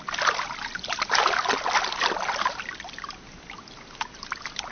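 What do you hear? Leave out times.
Hands splashing and swishing in shallow muddy water, washing a banded water snake and pieces of meat. The splashing comes in irregular bouts.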